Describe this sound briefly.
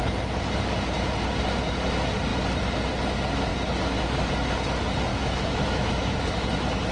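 Old Malaxa 1000 diesel railcar under way, heard from inside its driver's cab: a steady drone of the running diesel engine mixed with wheel and rail noise, unchanging throughout.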